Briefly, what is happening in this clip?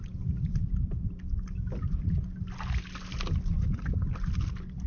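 A hooked bass being fought at the surface and swung aboard: water splashing in short bursts over a steady rumble of wind on the microphone.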